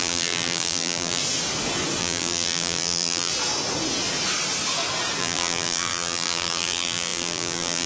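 Chain conveyor of a production line running, carrying metal pallets on blue chains: a steady, even rushing noise.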